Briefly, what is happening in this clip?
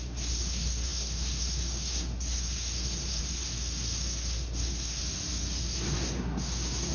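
Air-fed paint spray gun spraying a truck fender.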